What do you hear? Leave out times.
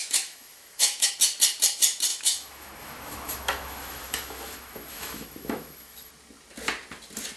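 Carrots being peeled over a sink in quick scraping strokes, in short runs.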